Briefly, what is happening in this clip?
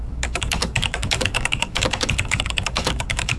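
Rapid typing on a computer keyboard.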